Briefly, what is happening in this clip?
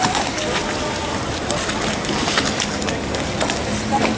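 Busy waterfront ambience: indistinct voices of people around, water sloshing against a stone quay, and scattered small clicks.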